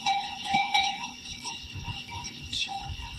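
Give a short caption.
Small bells on a grazing flock of goats and sheep clinking irregularly, short ringing notes with no steady rhythm.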